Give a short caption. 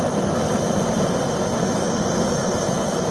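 Gas torch flame burning steadily into a firebrick while melting gold concentrate into a bead.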